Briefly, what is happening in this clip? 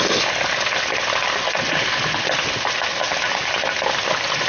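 Wood fire burning under a pot of steaming water: a steady hiss with many small crackles and a few sharper pops.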